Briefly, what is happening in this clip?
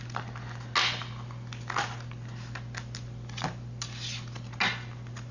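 Tarot and oracle cards being shuffled and handled by hand.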